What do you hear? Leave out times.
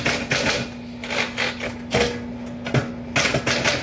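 Typewriter keys striking in quick, uneven clusters with short pauses between them, over a steady low hum. The slow, halting pace comes from copying a faded original that is hard to read.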